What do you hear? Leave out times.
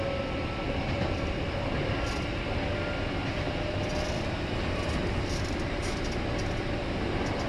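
Nose Electric Railway 1700-series electric train running at speed: a steady rumble of wheels on rail, with a faint whine that drifts slowly in pitch.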